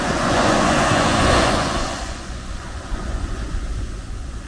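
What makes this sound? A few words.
ocean waves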